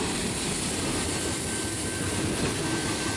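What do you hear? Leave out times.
CN freight train passing close at speed.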